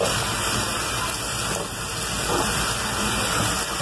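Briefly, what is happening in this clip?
Seasoning sizzling with a steady hiss in a metal pot as it is stirred with a wooden spoon, with a few short knocks of the spoon and of pieces of boiled cow's foot going into the pot.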